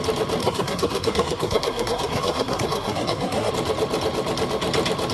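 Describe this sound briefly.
Brother Innov-is NS1250E embroidery machine starting up.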